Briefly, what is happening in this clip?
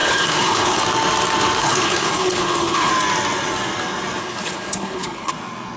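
KitchenAid stand mixer's motor whining steadily as its flat beater mixes cream cheese topping in a steel bowl.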